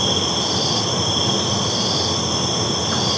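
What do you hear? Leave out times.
Night insects chirping: several steady, high-pitched trills at once.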